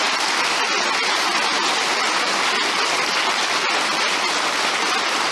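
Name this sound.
applause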